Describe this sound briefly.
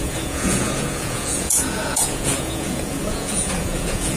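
Power amplifier with a switch-mode supply clicking in pairs.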